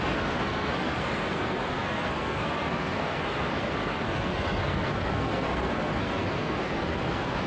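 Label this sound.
ocean surf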